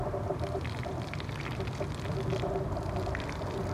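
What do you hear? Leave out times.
A thin stream of water pouring and splashing over a small steel knife blade held in metal tongs, spattering onto a hard stone floor.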